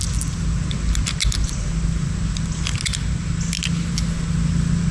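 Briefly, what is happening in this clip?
9mm cartridges being pressed one at a time into a pistol magazine.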